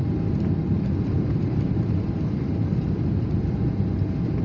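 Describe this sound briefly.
Airliner jet engines spooling up for take-off, heard from inside the cabin.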